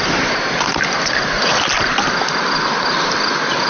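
Steady rush of shallow river water, with a few short splashes and knocks as a smallmouth bass is lifted out of a landing net and handled, about one a second in the first two seconds.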